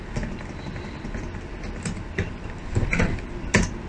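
Computer keyboard keys pressed a few times, faint separate keystrokes spaced irregularly, a few of them close together near the end.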